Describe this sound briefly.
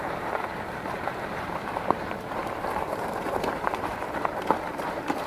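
Lectric e-bike tires rolling over a gravel road: a steady crunching with a few sharp ticks of small stones scattered through it.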